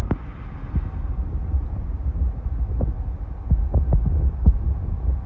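Low, steady rumble of a car's running gear and tyres heard inside the cabin while driving slowly, with a few soft knocks.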